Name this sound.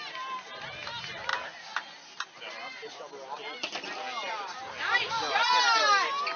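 voices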